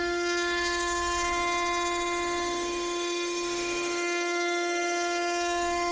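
Vehicle horn held down in one long, steady, unbroken blast at a single pitch, sounded in protest by the roadside-assistance tow-truck convoy.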